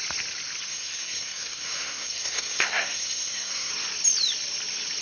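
Rural outdoor ambience: a steady, high-pitched insect chorus, with a bird's quick falling whistle right at the start and again about four seconds in.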